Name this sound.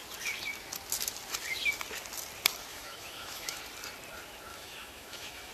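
cast net splash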